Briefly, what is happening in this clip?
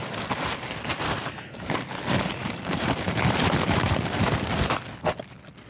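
Clear plastic bag crinkling and crackling as it is handled and opened to take a tool pouch out.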